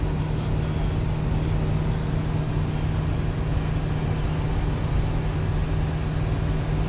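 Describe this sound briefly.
Light aircraft's engine and propeller droning steadily at cruise, heard from inside the cockpit.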